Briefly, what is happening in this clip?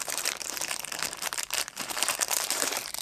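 Handling of a small cardboard box.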